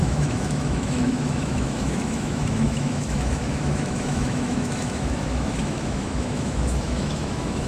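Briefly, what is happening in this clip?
Indoor swimming-pool ambience: a steady wash of water lapping and sloshing at the pool edge, with a low steady hum and faint distant voices.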